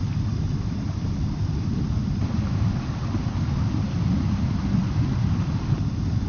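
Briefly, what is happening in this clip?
Steady, low roar of a rushing river and waterfall pouring over rocks.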